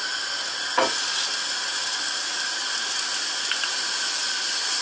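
A flat patty of doughnut dough frying in a pan of vegetable oil with a soft, steady sizzle and a few small crackles. There is one short knock about a second in, as the patty goes into the pan.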